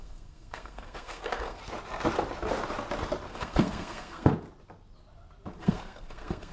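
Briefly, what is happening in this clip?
Plastic bags and a foam packaging tray rustling and crinkling as parts are handled and pulled out of a box, with sharp knocks and taps scattered throughout.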